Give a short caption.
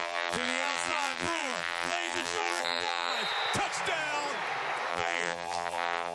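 Football stadium crowd noise: many voices cheering and yelling together.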